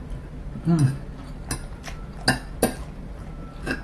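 A metal fork clinking against a dinner plate about five times as it picks up noodles and vegetables. A brief low vocal sound from the eater comes about a second in.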